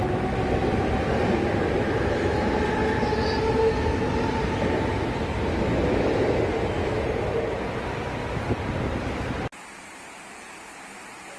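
Central Railway EMU local train running along the platform: rumble of wheels and coaches with a motor whine rising slowly in pitch as it gathers speed. About nine and a half seconds in it cuts off suddenly to a much quieter steady background.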